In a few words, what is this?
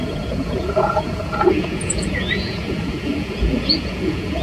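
meadow bunting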